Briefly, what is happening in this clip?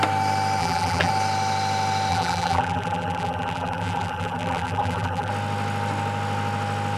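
Wood-Mizer LT70 electric band sawmill running, powered by a diesel generator, with a steady low hum throughout.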